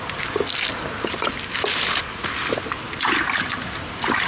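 Light sloshing and splashing of water at the bank, with scattered small knocks and clicks.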